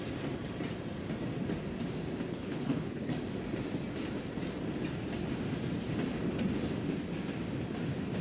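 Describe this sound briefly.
Empty CSX coal hopper cars rolling past at close range.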